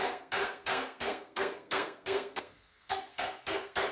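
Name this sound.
hammer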